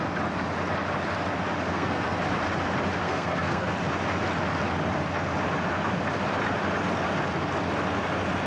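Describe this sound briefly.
A mobile stone crushing and screening plant running: a steady diesel drone with the rattle of broken stone through the conveyors and vibrating screen.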